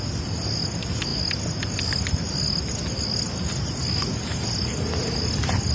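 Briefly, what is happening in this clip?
Night crickets chirring steadily in a high-pitched band that swells and fades, with a few faint clicks scattered through.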